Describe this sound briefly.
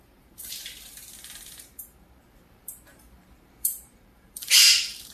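Guianan toucanet bathing in a stainless steel water bowl: a series of short splashes.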